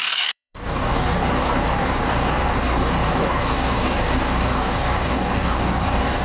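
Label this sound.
truck engine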